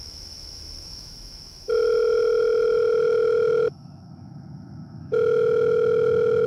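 Telephone ringback tone on a line as a call is placed: two steady buzzy beeps about two seconds long each, with a short pause between them, after a couple of seconds of faint hiss.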